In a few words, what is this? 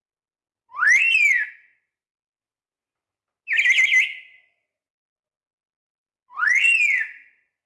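lory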